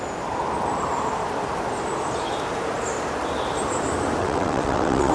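Outdoor ambience: a steady rushing noise that swells slightly, with faint, high bird chirps now and then.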